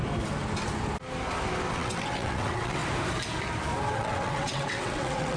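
Metal spatula clicking and scraping against a wok as fried rice is stir-fried, a stroke about every second, over a steady haze of background voices and street noise.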